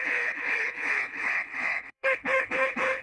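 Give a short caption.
Haydel's H2 acrylic mallard duck call being blown: a fast, unbroken run of chattering notes.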